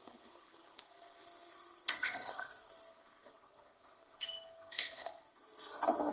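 Metal spatula scraping and clinking against a pan while serving a pea curry into a bowl: a few short scrapes, the first about one and a half seconds in and the rest in the second half.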